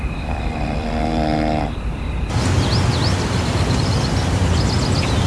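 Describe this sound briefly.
A sleeping person snoring.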